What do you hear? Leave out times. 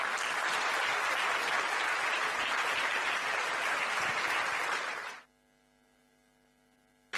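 A large seated audience applauding.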